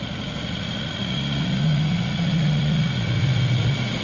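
Engine of a lifted 4WD crawling up a rock step under load. The revs climb, then ease back to a lower steady note about three seconds in.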